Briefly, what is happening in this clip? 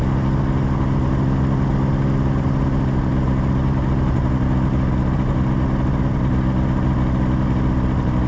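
Tandem paramotor trike's engine and propeller running steadily in flight.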